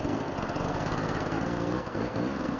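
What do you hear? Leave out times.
Enduro dirt bike engine running under way.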